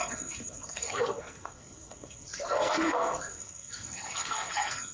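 Water trickling and dripping off the rock of a cave, faint and uneven, louder for a moment about three seconds in.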